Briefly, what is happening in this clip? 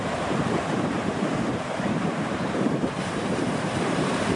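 Sea surf washing and breaking over jagged shoreline rocks: a steady rushing and fizzing of foaming water that swells and eases with each wave.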